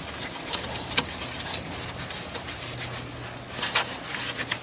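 Gloved hands working a rubber sway bar bushing into place on a car's rear sway bar: faint rubbing and handling noises with a few small knocks, the loudest near the end.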